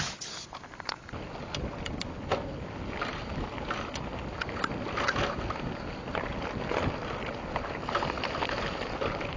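Raft on a river: a steady wash of moving water with scattered knocks and clicks, and wind on the microphone.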